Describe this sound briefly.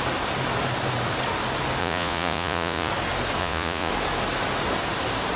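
Heavy rain pouring steadily.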